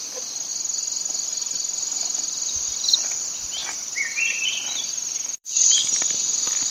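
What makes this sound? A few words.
firewood, insects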